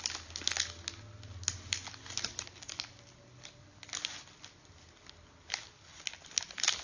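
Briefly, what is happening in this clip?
Plastic snack pouch crinkling in irregular bursts as a child's fingers rummage inside it for fruit bites.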